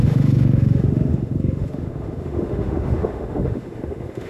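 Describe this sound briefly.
Wind rushing over the microphone and road noise of a gravel bike riding along a paved road.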